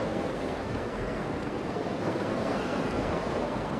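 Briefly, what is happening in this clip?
Steady rush of wind and surf, with wind blowing on the microphone; the noise rises and eases slowly over the stretch.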